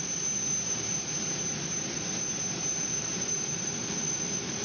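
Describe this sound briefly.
Jet airliner's turbofan engines running steadily as the Gulf Air Boeing 787 taxis past at close range: a steady rush with a high whine over it.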